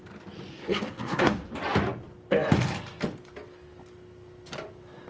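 Sheet-metal computer tower case being handled and laid down on its side: scraping and sliding sounds, then a single thunk just before two and a half seconds in, followed by lighter knocks.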